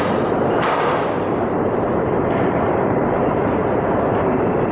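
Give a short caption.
Loud, steady machinery noise in a ship's steel pumproom.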